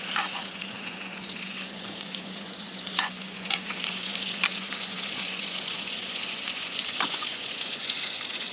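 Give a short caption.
Sausages sizzling steadily in a small frying pan on a gas-canister camping stove.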